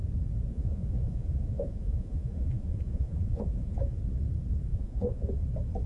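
Wind rumbling on the camera microphone, a steady low rumble, with a few faint short sounds over it.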